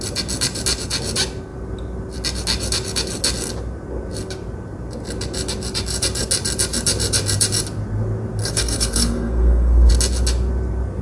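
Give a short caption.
Small hobby file rasping against a plastic model-kit part still on its sprue, cleaning it up. The filing comes in runs of quick back-and-forth strokes broken by short pauses.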